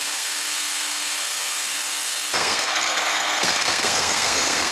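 Angle grinder with a Milner Haufen diamond cutoff disc cutting through a bolt: a steady motor whine under a loud grinding hiss, changing in tone about halfway through. The disc's diamond is worn, so it cuts slower than normal.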